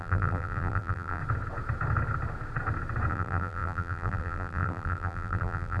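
Onboard audio of the Falcon 1 second stage's Kestrel engine burning just after ignition: a steady low rumble under a rough, mid-pitched hiss.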